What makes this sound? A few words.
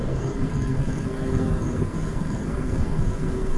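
cricket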